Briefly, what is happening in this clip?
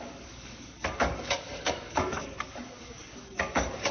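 Five-lane liquid sachet fill-and-seal packing machine running.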